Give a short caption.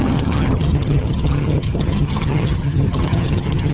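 Wind buffeting the microphone of a camera on a mountain bike riding fast down a dirt trail, with the tyres rumbling over the packed dirt and the bike rattling and knocking over bumps.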